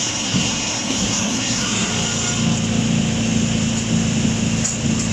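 Eight-saw log-squaring sawmill machine (СБР-8П-630) running steadily: its electric-motor-driven 630 mm circular saws spinning with a constant hum and a high hiss. Two short clicks near the end.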